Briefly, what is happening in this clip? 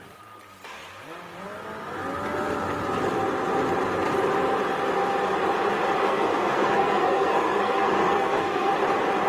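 Car driving noise picked up by a dashboard camera.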